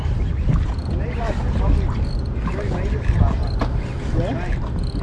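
Steady low rumble of wind and water around a small boat, with faint voices speaking in the background.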